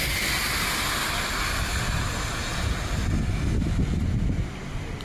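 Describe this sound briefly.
Night-time city street ambience.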